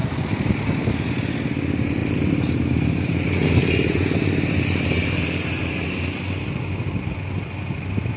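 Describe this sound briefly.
BMW 320d four-cylinder diesel engine idling steadily, with irregular thumps of wind or handling on the microphone.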